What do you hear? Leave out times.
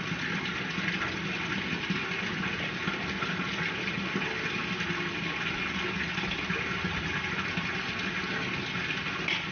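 Water from a wall fountain's spout splashing steadily into its concrete basin.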